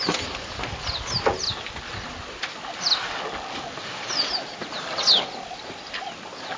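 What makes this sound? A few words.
bird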